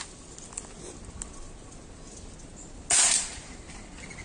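A single gunshot about three seconds in: one sharp crack with a brief ringing tail, fired at doves, and the bird shot at does not fall.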